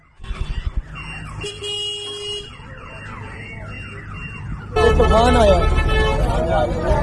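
Car alarm sounding: a fast run of repeated falling chirps that switches, about two-thirds of the way through, to a louder repeated rising-and-falling wail.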